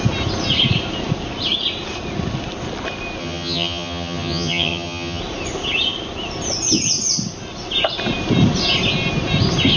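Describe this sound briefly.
Songbirds singing and calling over quiet outdoor ambience: many short high chirps.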